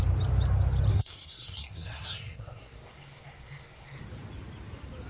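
Outdoor ambience: a steady low rumble that cuts off abruptly about a second in, then a few quick bird chirps, and a faint high chirp repeating steadily through the rest.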